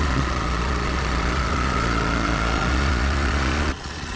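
Motorcycle running steadily on the road, with wind and road noise. The sound drops away suddenly about four seconds in and carries on quieter.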